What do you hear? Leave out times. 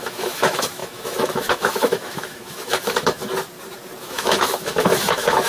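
Flour bag crinkling and rustling as it is handled and tipped to pour flour into a mixing bowl, in a run of irregular soft crackles and scrapes.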